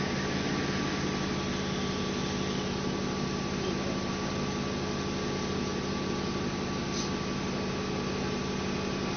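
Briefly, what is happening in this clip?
Bus ABL 9536's engine cooling fan running with a steady drone, heard from inside the standing bus.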